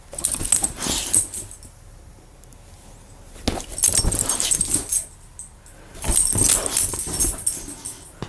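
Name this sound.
dog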